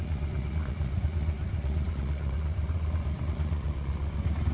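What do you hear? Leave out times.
Motorcycle engine running steadily under way, mixed with wind and road noise.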